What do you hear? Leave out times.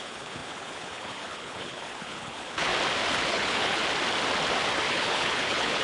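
Rushing water of a rocky mountain stream cascading over boulders, a steady noise.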